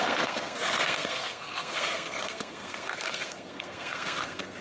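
Slalom skis carving turns through spring snow: a scraping swoosh about once a second, loudest at the start.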